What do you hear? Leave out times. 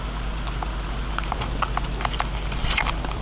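A dog cracking sunflower seed shells with its teeth.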